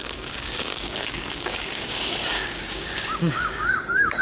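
Water splashing and dripping from a pot-like vessel as a man drinks from it. From about three seconds in, a bird calls a quick series of short arched whistled notes that climb in pitch, over a steady high insect chirring.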